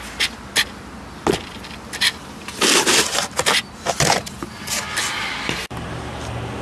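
Chopping: a blade striking wood in irregular knocks, with a quick cluster of strikes about three seconds in.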